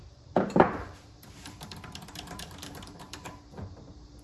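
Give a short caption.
Metal clatter as a steel tool holder is taken off a lathe's quick-change tool post and handled.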